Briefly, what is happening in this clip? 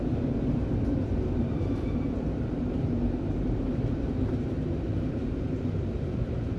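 Inside a city bus driving on the road.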